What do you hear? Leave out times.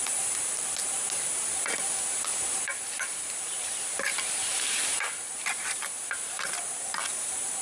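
Steady high-pitched drone of insects.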